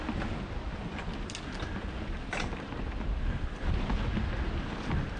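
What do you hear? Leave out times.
Mountain bike riding down a dirt trail, with the suspension shock locked out: wind buffeting the microphone and tyres rolling over dirt, with many sharp clicks and rattles from the bike over bumps.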